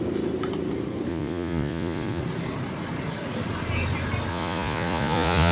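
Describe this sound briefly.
Street traffic passing close by.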